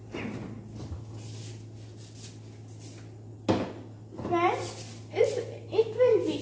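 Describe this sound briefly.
A plate being put into a refrigerator.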